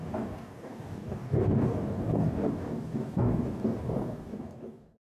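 Thunderstorm: several rolls of thunder over steady rain, cutting off suddenly about four and a half seconds in.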